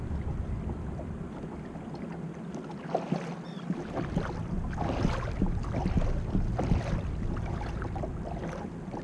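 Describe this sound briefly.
Water rushing and splashing against the hull of a Hobie Pro Angler 12 pedal kayak under way, with wind on the microphone.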